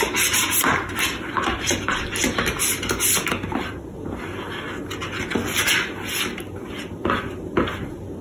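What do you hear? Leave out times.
Metal spoon stirring a sticky glue-and-laundry-detergent slime mixture in a bowl.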